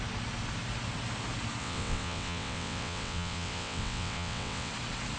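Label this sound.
fish splash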